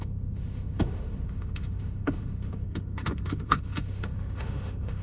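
Steady low hum of a car idling, heard inside the cabin, with scattered clicks, knocks and rattles of things being handled in the seat.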